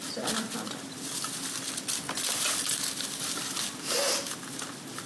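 Pet mice moving about in shredded-newspaper bedding in a plastic tub: faint, irregular paper rustling and crinkling with scattered light ticks, and two louder rustles about two and three and a half seconds in.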